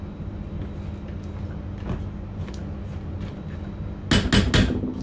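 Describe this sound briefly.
A spatula scraping around a stainless steel mixing bowl with faint light scrapes.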